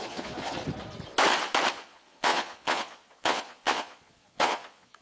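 Eight handgun shots fired in quick pairs, starting about a second in, the pairs roughly a second apart: an IDPA stage being shot with double taps on the targets.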